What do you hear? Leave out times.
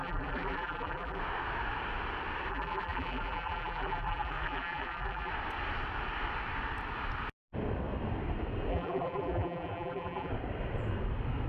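Regional jet turbofan engines running as the airliner taxis, a steady jet noise.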